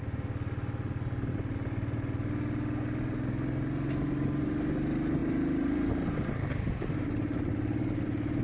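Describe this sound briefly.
Royal Enfield motorcycle engine running while riding.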